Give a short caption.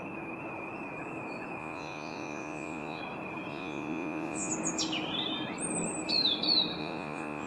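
Garden birds singing and chirping in quick sweeping phrases over a steady background noise.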